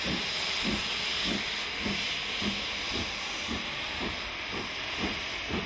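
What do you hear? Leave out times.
LMS Black Five steam locomotive working under steam.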